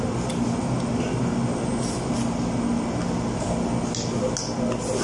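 Someone eating: chewing and mouth sounds with a few short, sharp clicks, over a steady low hum.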